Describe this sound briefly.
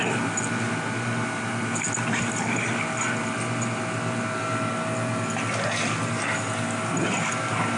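Two Siberian huskies play-fighting, giving short growls and whines that come and go in scattered bursts over a steady background hum.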